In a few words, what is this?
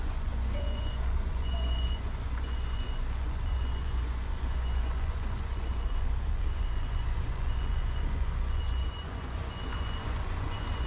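reversing alarm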